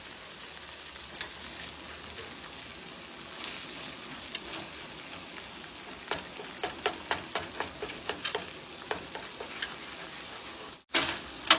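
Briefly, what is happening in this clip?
Sardines in red sauce with spinach and eggs frying in a pan, a steady sizzle.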